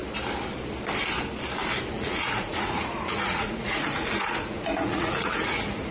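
Wooden spatula stirring dry-roasted rice grains around a frying pan, a rustling scrape of grains with each of many quick, irregular sweeps.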